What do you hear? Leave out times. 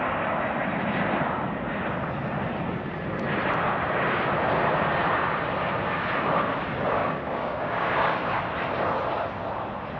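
Jet engine noise from an Airbus A319-111 with CFM56 turbofans rolling out after landing.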